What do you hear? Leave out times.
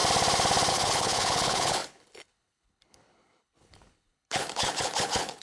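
ICS CXP-UK1 MTR airsoft electric rifle firing fully automatic.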